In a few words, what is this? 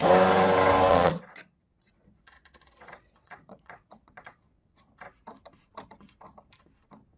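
power drill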